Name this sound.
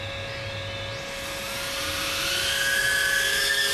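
drone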